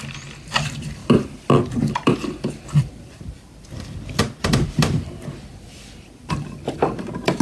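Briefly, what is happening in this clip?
Clear teal slime being poked and pressed with fingertips on a wooden surface, giving rapid sticky clicks and small pops.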